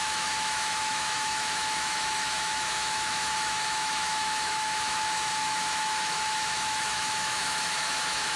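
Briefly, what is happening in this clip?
Sawmill band saw ripping a Japanese kalapanax (sen) log as the carriage feeds it through the blade: a steady loud hiss of the cut with a constant whine.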